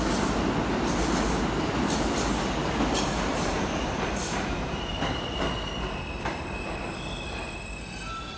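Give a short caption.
2008 Kawasaki R160B subway train with Alstom propulsion pulling into an underground station.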